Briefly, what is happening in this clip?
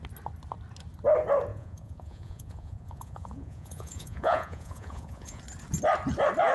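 Dogs barking during rough play: short barks in irregular bursts.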